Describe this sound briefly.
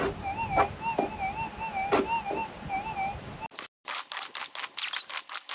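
Gold metal detector giving a warbling target tone as the coil is swung over a buried target.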